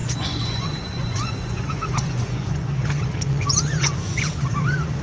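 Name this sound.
monkey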